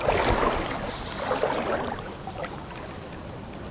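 River water rushing and lapping close to the microphone, uneven and louder for the first couple of seconds, then settling into a quieter steady flow.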